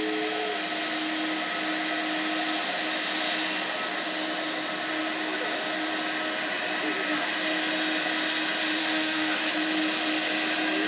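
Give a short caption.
Jet engines of a taxiing Airbus A330 airliner at low taxi power.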